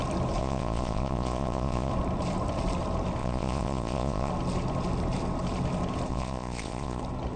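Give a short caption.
A sailboat's engine running steadily with a low drone.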